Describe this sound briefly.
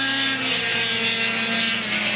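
Several air-cooled two-stroke kart engines running hard, their overlapping high whines rising and falling as the karts accelerate out of corners and pass by. A steady low hum lies underneath.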